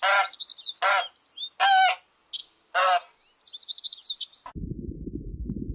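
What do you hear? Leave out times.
A series of sharp, clipped Canada goose honks, with a noisy chattering passage before them.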